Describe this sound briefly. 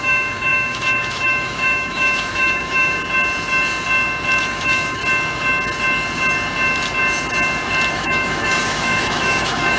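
Diesel locomotive's air horn held in one long multi-note chord as a Union Pacific EMD SD70ACe leads an intermodal train toward the listener.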